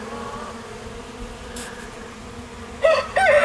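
Steady faint buzz of honeybees flying around their hive, then a rooster starts crowing about two and a half seconds in.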